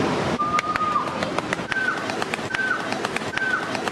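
A bird whistling four clear notes: one longer steady note, then three shorter, higher notes that drop in pitch at the end. Sharp clicks and water splashing run underneath.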